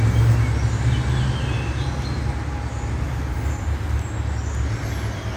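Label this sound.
birds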